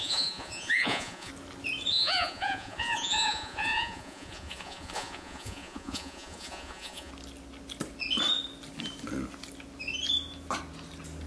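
Capuchin monkey making short, high, arching chirps and squeaks in several quick runs, the longest about one and a half seconds in. Soft clicks and smacks of the monkey eating fall between them.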